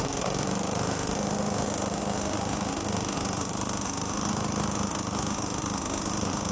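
A walk-behind lawn mower's freshly swapped-in small engine catches on the pull-start right at the beginning, its pitch rising quickly, then runs at a steady speed.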